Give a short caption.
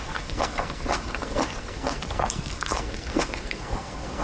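Close-miked eating of fresh napa cabbage kimchi.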